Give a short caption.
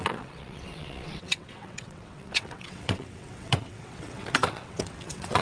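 Clicks, knocks and scrapes from hand tools and car fittings being worked.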